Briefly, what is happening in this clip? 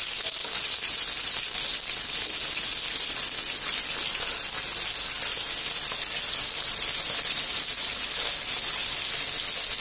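Masala-coated fish pieces shallow-frying in hot oil on a flat tawa: a steady sizzle with many small crackles and spits.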